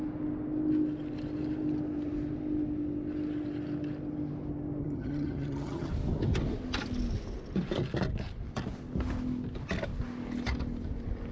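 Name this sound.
boat motor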